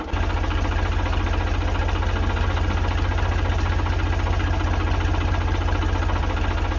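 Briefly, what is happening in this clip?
Tractor engine chugging steadily at a fast even beat.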